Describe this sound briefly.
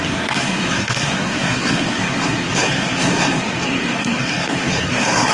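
Toy trains being handled and pushed over cardboard.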